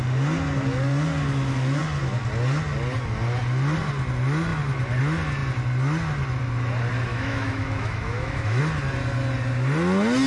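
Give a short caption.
Mountain snowmobile engine being revved on and off the throttle while riding through deep snow, its pitch swooping up and down over and over.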